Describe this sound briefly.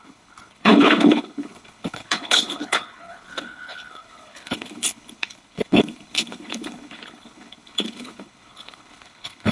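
Domestic fowl calling.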